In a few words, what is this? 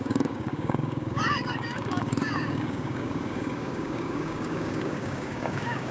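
engine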